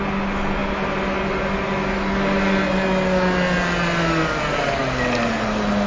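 A vehicle's motor hum, a steady sound of several tones whose pitch drops about four and a half seconds in.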